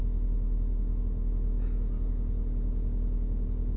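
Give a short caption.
Diesel multiple-unit train's underfloor engine idling while the train stands at the platform, a steady low rumble heard inside the carriage.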